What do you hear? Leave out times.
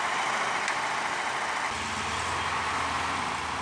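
Crawler excavator at work, its diesel engine running steadily under load as it digs and swings, with the engine note rising and falling.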